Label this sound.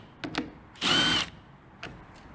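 cordless drill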